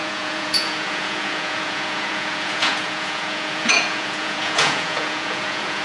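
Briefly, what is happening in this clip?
Steady ventilation hum and hiss, with four light clinks of a metal fork and knife against a ceramic plate as a piece of seared foie gras is cut.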